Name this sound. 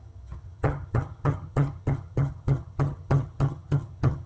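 carton tapping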